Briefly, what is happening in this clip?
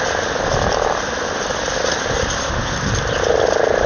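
Common frogs calling in a breeding chorus.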